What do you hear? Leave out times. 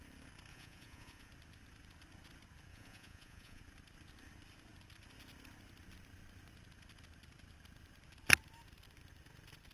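Four-stroke single-cylinder dirt bike engine running along a trail, its pitch and level rising and falling a little with the throttle.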